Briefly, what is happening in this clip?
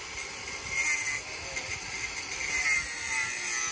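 Metal lathe machining a steel truck hub.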